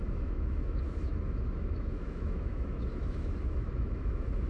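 A car driving at steady speed, heard from inside the cabin: an even, low rumble of engine and tyre noise on the pavement.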